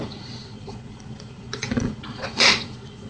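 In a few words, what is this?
bottle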